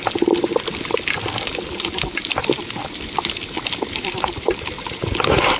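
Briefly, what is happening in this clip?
Underwater reef ambience heard through a waterproof camcorder: many irregular sharp clicks and crackles over a faint wash of water.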